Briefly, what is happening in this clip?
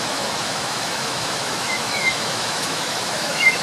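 Chorister Robin-chat parent calling near its nest while carrying food for nestlings.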